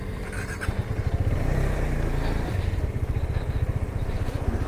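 Motorcycle engine running at idle, a steady low pulsing that grows a little louder about a second in.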